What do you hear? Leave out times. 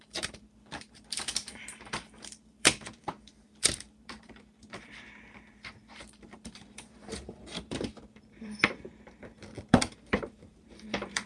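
Hands unpacking a trading card collection box: irregular clicks, taps and rustles of cardboard and clear plastic packaging being handled and set down on a desk.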